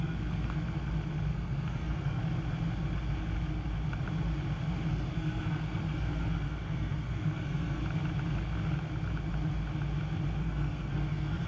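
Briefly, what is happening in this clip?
Piper Pawnee PA-25-235's six-cylinder Lycoming engine and propeller droning steadily, heard from inside the cockpit while the plane tows a glider. The pitch and loudness hold constant throughout.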